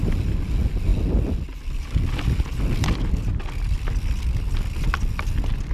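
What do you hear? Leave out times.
Heavy wind buffeting the microphone of a mountain biker riding a trail, a loud, gusting low rumble, with a few sharp clicks from the ride over the rocks.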